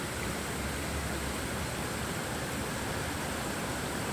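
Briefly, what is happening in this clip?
Water cascading down a stepped brick wall fountain and splashing onto the stone below, a steady rushing splash.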